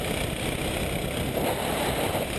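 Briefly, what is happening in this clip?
Racing go-kart engine at speed, picked up by an onboard camera, with heavy wind rush on the microphone. The engine note rises and falls faintly as the kart goes through the corners.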